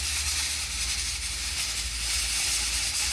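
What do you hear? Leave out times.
Hanabishi 8-quart aluminium pressure cooker hissing steadily as steam escapes through its pressure valve, a sign that it is up to pressure.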